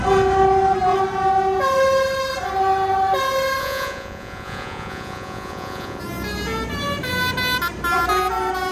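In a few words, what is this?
tractor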